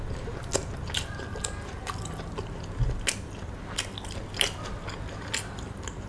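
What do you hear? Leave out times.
A person biting and chewing crispy-skinned fried chicken, close to the microphone, with irregular short crunches and mouth clicks.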